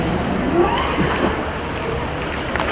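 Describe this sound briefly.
Cutting-horse arena ambience: a horse's hooves working in deep dirt footing among cattle, under indistinct background voices and a steady low hum.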